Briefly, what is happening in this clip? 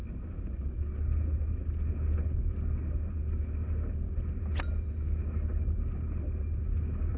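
Kitchen dishwasher running, heard through contact microphones on its stainless steel door: a steady low churning rumble.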